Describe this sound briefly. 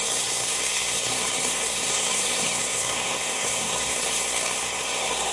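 AC TIG welding arc on aluminum, a steady high-pitched buzz with hiss running while the torch lays a bead along a T-joint.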